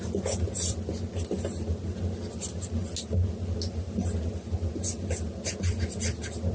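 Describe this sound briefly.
Stylus scratching and tapping across the screen of a Huion Kamvas Pro 19 pen display in drawing strokes. It makes a scratchy pen-on-surface sound with many short ticks, over a low steady hum.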